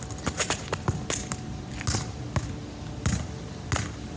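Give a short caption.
A football being tapped and dribbled between a child's feet on an asphalt street.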